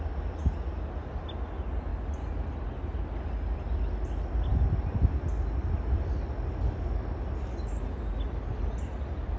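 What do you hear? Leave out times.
Distant diesel locomotive horn on an approaching double-stack freight train.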